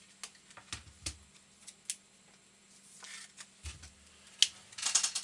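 Trading cards being handled: scattered light clicks and taps, a few soft low knocks, and a short burst of rustling near the end.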